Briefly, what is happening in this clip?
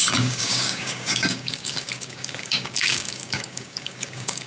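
Close-miked eating sounds of Korean ramen: broth being sipped and noodles slurped in irregular noisy pulls, with wooden chopsticks and a ceramic bowl clicking against the metal pot as noodles are served out.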